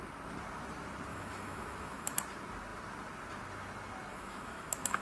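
Computer mouse button clicking against near-silent room tone: two quick clicks about two seconds in and three more in a quick run near the end.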